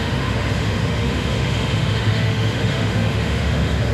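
Boat engine running steadily under way: a continuous low rumble, with wind and water noise over it.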